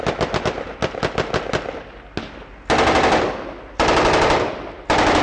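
Automatic gunfire. A rapid, uneven string of shots runs for about two seconds, then three loud sustained bursts come one after another, each lasting about a second.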